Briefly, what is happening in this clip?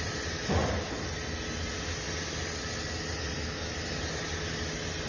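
Compressed-air gravity-feed spray gun spraying clear coat.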